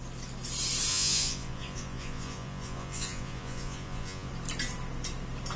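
Steady low electrical hum from running kitchen appliances, with soft scattered clicks of chewing as a toasted hot dog is eaten and a brief hiss about half a second in.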